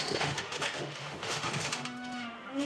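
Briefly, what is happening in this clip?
Galvanised-steel TE Pari Lenta cattle crush clanging and rattling as its gates and levers are worked, with repeated sharp metal knocks.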